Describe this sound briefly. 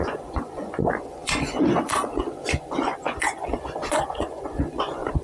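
A person chewing a mouthful of a bread sandwich with chorizo, cheese and chimichurri: irregular soft crunches of the bread and wet mouth clicks.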